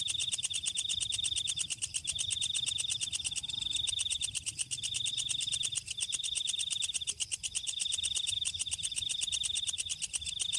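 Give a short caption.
Walang kecek katydid singing.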